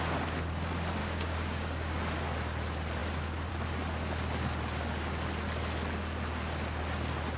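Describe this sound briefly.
A motorboat's engine running at steady speed, a constant low hum, under loud wind on the microphone and water rushing past the hull.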